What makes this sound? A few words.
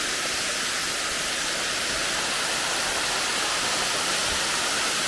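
outdoor ambience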